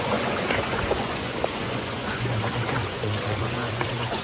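Small stream running and trickling over rocks, with a few faint footsteps on the stony trail.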